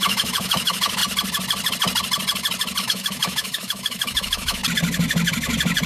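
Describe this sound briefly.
Wooden frame saw cutting into a timber block in quick back-and-forth strokes, the teeth rasping through the wood.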